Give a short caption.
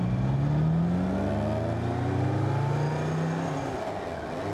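Motorcycle engine heard on board, running loud and steady with its pitch rising and falling again and again as it accelerates and eases off in traffic.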